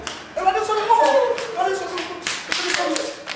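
A woman's raised voice calling out without clear words, over a series of sharp slaps that come thickest in the second half.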